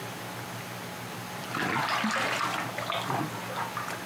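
Water sloshing in a baptismal tank as two people shift their stance in it, starting about two seconds in and lasting a second or two, over a faint steady room hum.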